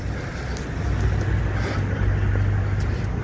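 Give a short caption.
City street traffic.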